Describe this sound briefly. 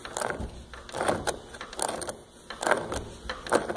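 Hand wrench turning a Teflon-taped steel pipe nipple into a PVC threaded fitting, stroke by stroke.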